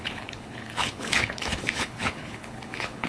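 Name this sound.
wrapper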